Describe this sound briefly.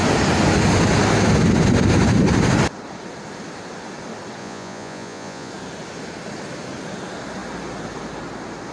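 Waterfall, a steady rush of falling water.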